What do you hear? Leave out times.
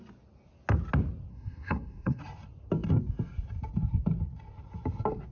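Short cut pine boards being knocked together, slid and stacked by hand on a wooden trailer deck: irregular wooden clacks and scrapes.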